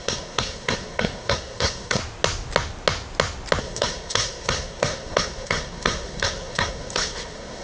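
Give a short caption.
Hatchet driving a tent peg into the ground to stake down a tarp corner.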